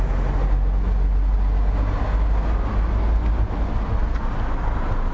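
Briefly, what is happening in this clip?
Road traffic from a traffic jam: a steady, loud rumble of car engines and tyres, heaviest in the low end.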